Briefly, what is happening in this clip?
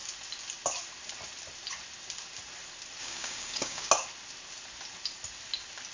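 Seasoned chives being tossed by hand in a stainless steel mixing bowl, with a few sharp clinks against the bowl.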